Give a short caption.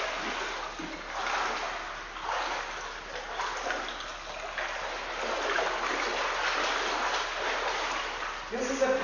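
Pool water splashing and churning continuously as a person moves vigorously through it, swelling and easing with his movements.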